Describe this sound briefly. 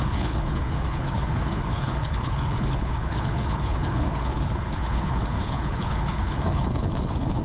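Steady wind rush buffeting a GoPro's microphone on a road bike ridden at race speed, with rolling road and tyre noise underneath.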